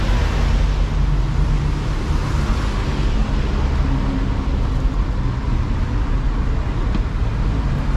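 Steady city traffic noise: a low rumble with an even hiss over it.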